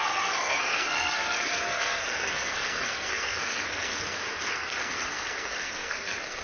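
A large crowd cheering and applauding, bursting in suddenly, with a few voices shouting above it in the first couple of seconds, then slowly dying down.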